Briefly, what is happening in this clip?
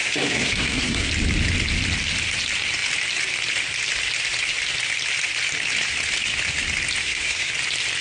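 A large choir imitating a rainstorm with their hands.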